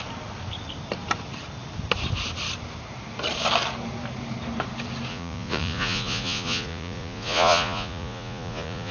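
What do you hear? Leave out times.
Hand trowel scraping and spreading damp, gritty cement mix over a rebar frame.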